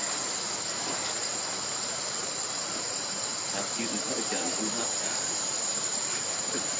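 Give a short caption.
Steady, high-pitched drone of a forest insect chorus, unbroken throughout.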